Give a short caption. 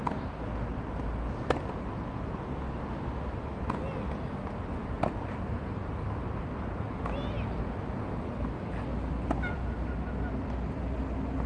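Tennis rally on a clay court.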